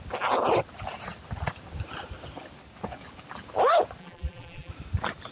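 Nylon hammock tree strap and its metal ring being handled around a tree trunk: scattered light clicks and rustles, with a longer rustle about half a second in. About four seconds in comes a short pitched cry, the loudest sound, whose source is not shown.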